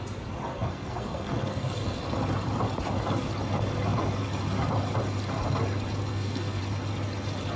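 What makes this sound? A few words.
washing machine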